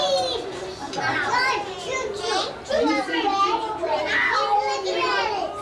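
Young children's voices, high-pitched talking and calling out that goes on without a break.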